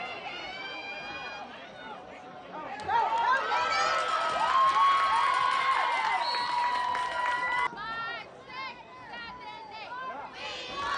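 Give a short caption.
Spectators at a youth football game cheering and yelling, with many high-pitched shouting voices.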